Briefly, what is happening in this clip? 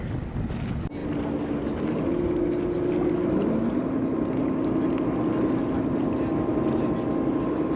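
Tour boat's engine running under way.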